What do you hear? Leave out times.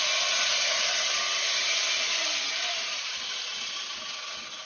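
220 V electric chainsaw cutting into a stone block: a loud, harsh grinding noise over a steady whine.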